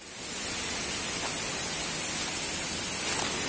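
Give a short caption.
Steady rush of falling water from a waterfall.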